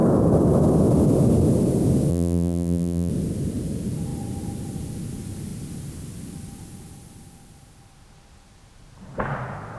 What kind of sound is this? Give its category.
Sound effects > Natural elements and explosions